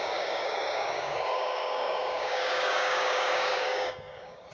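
Handheld FM transceiver's speaker hissing with static from the AO-85 satellite downlink, no voices coming through, with a faint steady tone in the noise. The hiss drops away suddenly about three and a half seconds in.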